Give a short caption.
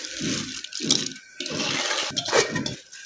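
Rice being tipped into a pot of boiling water.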